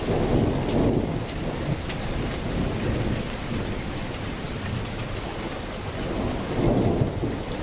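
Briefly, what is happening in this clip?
Steady rain falling.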